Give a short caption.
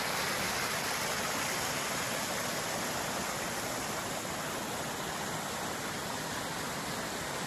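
Small stream waterfall.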